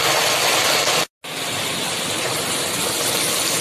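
Rohu fish pieces simmering in mustard-paste gravy in a kadai: a steady sizzling hiss that drops out briefly about a second in.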